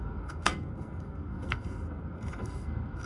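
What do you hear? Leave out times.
Small kitchen knife cutting an onion on a wooden cutting board.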